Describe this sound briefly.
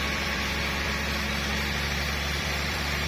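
Hai Tai Iron Works band sawmill running steadily while its blade rips lengthwise through a trembesi (rain tree, Samanea saman) log: a continuous sawing hiss over a steady machine hum.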